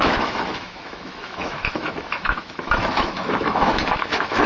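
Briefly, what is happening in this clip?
Caving gear and clothing scraping and knocking against rock as a caver crawls through a tight passage: irregular clacks, scuffs and rustling.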